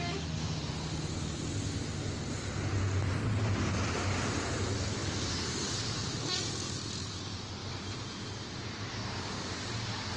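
Steady road traffic noise with a vehicle passing louder about three and a half seconds in, and a single sharp click about six seconds in.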